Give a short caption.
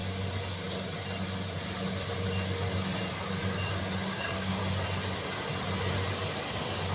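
Kubota corn combine harvester's engine running steadily under load as the machine cuts through standing corn: a low, even hum over a broad mechanical noise.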